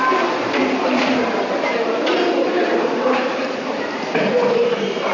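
Several people talking at once in a crowd, no single voice clear, with a few light clicks and knocks among the voices.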